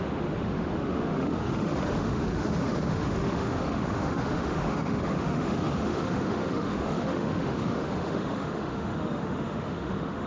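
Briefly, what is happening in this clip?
Ocean surf washing against rocks, with wind buffeting the microphone.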